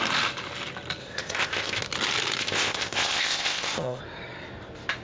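Crisp packet crinkling as ready salted crisps are shaken out of it onto a plate, for about four seconds before it stops.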